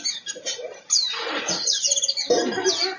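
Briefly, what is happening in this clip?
Mugimaki flycatcher singing.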